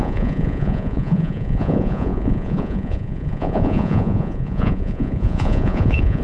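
Outboard motor running low and steady at slow-trolling speed, with gusty wind noise buffeting the microphone.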